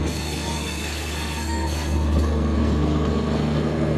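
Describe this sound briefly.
An express passenger train hauled by an electric locomotive approaches and passes close by with a steady low hum.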